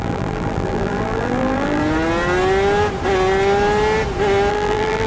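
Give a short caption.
Kawasaki Ninja ZX-10R's inline-four engine through an Akrapovič Evolution Line carbon exhaust, accelerating hard.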